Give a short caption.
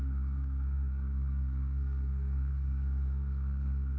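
Jet ski engine running steadily at low speed.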